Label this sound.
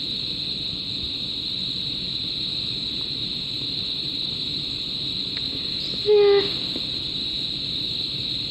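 room tone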